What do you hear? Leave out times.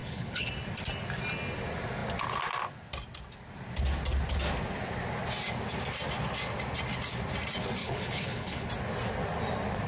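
Screwdriver working the star-wheel adjuster gear of a Ford E250's rear parking brake shoes: a run of irregular metallic clicks and clinks as the shoes are drawn in.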